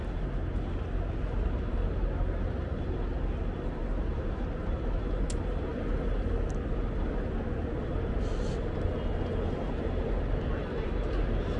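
Busy city street ambience: a steady rumble of traffic, with a brief hiss about eight and a half seconds in and indistinct voices of passers-by.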